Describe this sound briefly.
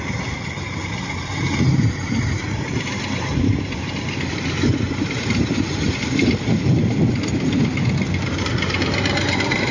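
Kubota crawler combine harvester running while it cuts rice: the engine and threshing machinery make a steady mechanical din that grows louder as the machine comes close.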